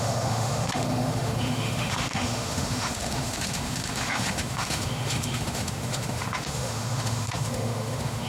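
Hoofbeats of a young colt trotting and cantering loose on grass: irregular knocks and thuds. A short, high ticking trill repeats every few seconds behind them.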